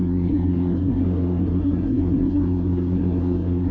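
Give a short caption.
Outboard motor of a small open boat running steadily under way at a constant speed, a continuous engine hum with a steady pitch.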